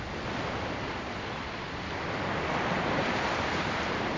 Liukuaicuo, Tamsui Dist., New Taipei City - Sound of the waves
Aircraft flying through, Sound of the waves
Zoom H2n MS+XY